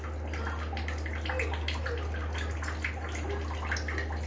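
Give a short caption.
Small wet scrapes and clicks of a knife peeling the skin off a mango, over a steady low hum.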